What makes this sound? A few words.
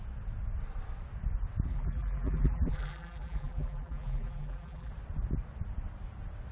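breathing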